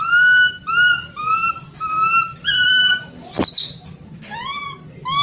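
Baby macaque crying in fear: a run of short, high calls, each rising then levelling off, about two a second, broken about three and a half seconds in by one sharp shriek that sweeps steeply up.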